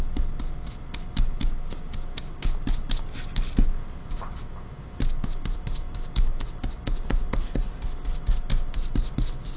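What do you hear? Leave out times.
Flat paintbrush laying acrylic paint onto paper: a steady run of short brush strokes scraping across the sheet, one quickly after another.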